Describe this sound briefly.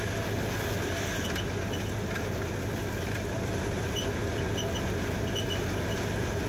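GEU-20 diesel-electric locomotive running along the line, heard from inside the cab as a steady low engine hum over the wheels rolling on the rails.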